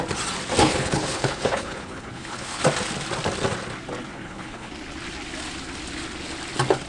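Fried-chicken cooking sounds: a steady hiss with metal utensils knocking and clattering several times, the sharpest knocks near the start, about two and a half seconds in and near the end.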